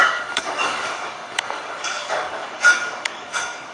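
A series of sharp clicks and knocks from hard objects being handled, three crisp ones standing out at uneven spacing, with short bright sounds in between.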